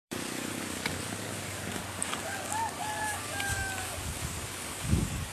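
A rooster crowing once: a few short notes run into a longer held one, over a steady outdoor hiss. Low rumbling bumps like wind on the microphone come in near the end.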